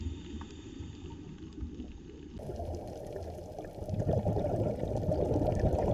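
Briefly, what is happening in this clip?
Muffled underwater noise heard through a GoPro's waterproof housing, a steady low rumble of water.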